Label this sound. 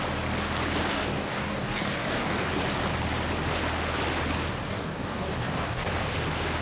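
sailboat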